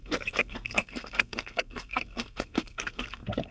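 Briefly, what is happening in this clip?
Close-miked crunching and chewing of crisp, sauce-glazed spicy boneless fried chicken.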